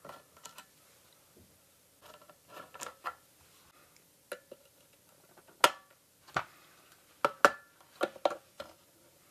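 Small metal clicks, taps and scrapes from a Bosch Digifant ECU's metal case being taken apart by hand: a screwdriver working out its screws, then a run of sharp clicks in the second half as the case's clips are pressed and the cover is opened.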